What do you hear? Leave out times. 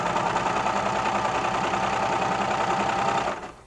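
Baby Lock Celebrate serger running at a steady stitching speed, overlocking a seam in knit fabric.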